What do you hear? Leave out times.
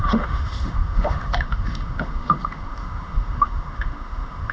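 Gear being handled in a kayak: scattered light clicks and knocks of a fishing rod, reel and paddle against the hull over a steady low rumble.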